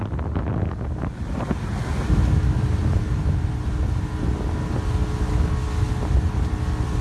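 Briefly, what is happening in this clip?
Loud wind buffeting the microphone aboard a moving motorboat, over the wash of water along the hull.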